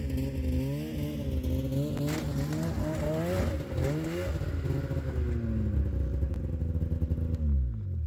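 Polaris RMK 600 two-stroke snowmobile engine running, its revs rising and falling unevenly as the sled is driven up a trifold ramp into a pickup box. About seven and a half seconds in, the engine winds down and shuts off, leaving a few faint clicks.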